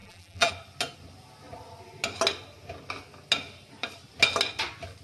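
A metal spatula stirring chopped tomatoes and green chillies frying in oil in a stainless-steel kadhai: irregular scrapes and clinks of the spatula against the pan over a soft sizzle.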